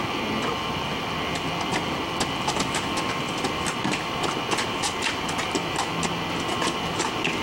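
Footsteps of people walking in a low stance on a concrete path: irregular sharp taps and scuffs of shoes, a few a second, starting about a second in, over a faint steady hum.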